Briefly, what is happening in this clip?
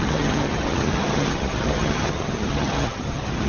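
Ocean surf breaking and washing up a sandy beach, with wind buffeting the microphone.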